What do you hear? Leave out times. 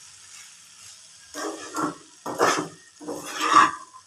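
A spatula stirring cooked rice through a frying pan: a few short scraping strokes with pauses between.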